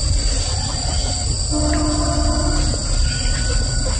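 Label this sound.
chicken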